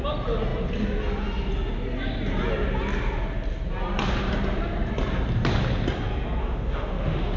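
Badminton rackets striking shuttlecocks in a large gymnasium hall, with two sharp cracks about four and five and a half seconds in and a few softer hits, over the steady hubbub of people talking on the courts.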